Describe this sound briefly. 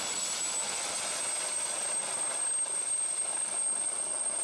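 Helicopter lifting off a helideck into a low hover.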